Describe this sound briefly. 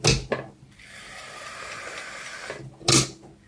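Hornby Class 4F model locomotive's tender-mounted... running on a test track: its motor gives a faint steady whirr in three short runs, broken by three sharp clicks.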